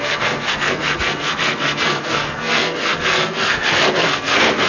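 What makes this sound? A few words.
hand saw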